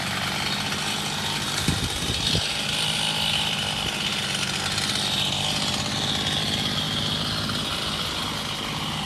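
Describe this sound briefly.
A small petrol engine of a garden power tool runs steadily throughout, its pitch wavering slightly up and down.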